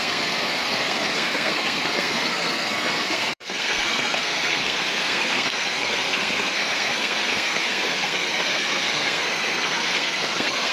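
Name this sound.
rain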